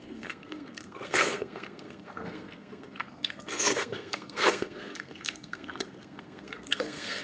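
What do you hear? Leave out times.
Close-miked chewing and mouth sounds of a person eating Indian food: wet smacks, clicks and bites.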